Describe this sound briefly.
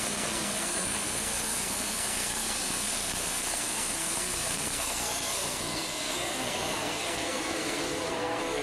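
Super stock pulling tractor's turbocharged diesel engine revving up under full load as it drags the weight sled.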